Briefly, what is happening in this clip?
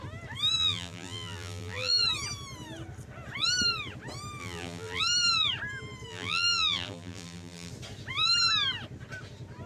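Young kittens mewing over and over to call their mother, wanting to nurse.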